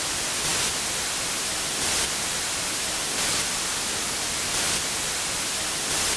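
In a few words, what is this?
static noise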